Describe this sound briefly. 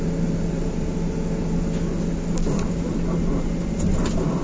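Cabin noise inside an IVECO Crossway LE bus with a Cursor 9 diesel engine: a steady engine hum and rumble.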